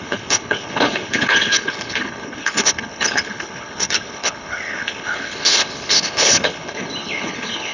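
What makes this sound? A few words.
logging arch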